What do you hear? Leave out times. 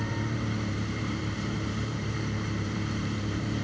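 Jet ski engine running at a steady pitch over rushing water and wind noise.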